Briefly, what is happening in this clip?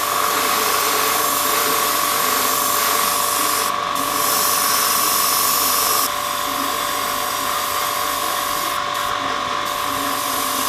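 Hobby spray booth's extractor fan running with a steady hum while paint is sprayed onto small model parts in hissing bursts, the hiss stopping briefly several times.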